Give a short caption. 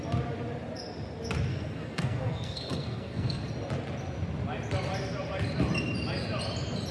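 A basketball bouncing on a hardwood gym floor in play, with players' voices calling out, echoing in a large hall.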